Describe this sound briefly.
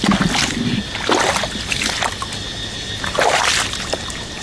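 Irregular splashing and squelching of hands and feet working through shallow water and soft mud in a flooded rice paddy, over a steady high-pitched drone.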